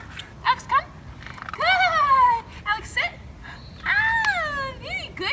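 High-pitched vocal sounds: short swooping chirps, then two long calls that fall in pitch, about one and a half and four seconds in, with a few more quick chirps near the end.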